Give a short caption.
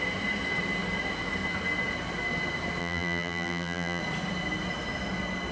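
London Overground Class 378 electric multiple unit moving along the track, its running noise carrying a steady high-pitched squeal that gradually fades as it draws away.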